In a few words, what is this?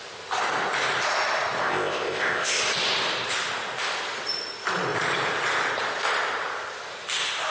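table tennis ball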